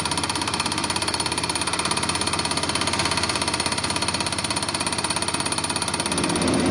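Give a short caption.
Hydraulic breaker on a Bobcat MT52 mini track loader hammering concrete, over the loader's diesel engine running.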